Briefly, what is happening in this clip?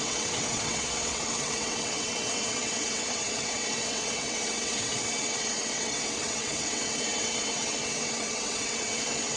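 VAX 4000-100A minicomputer running after boot: an even fan whir with a constant low hum and a high whine.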